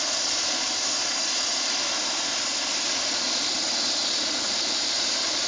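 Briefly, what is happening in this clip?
Airbus EC135 P2 helicopter running on the pad with its main rotor turning: a steady, loud turbine whine from its twin turboshaft engines, mixed with rotor noise.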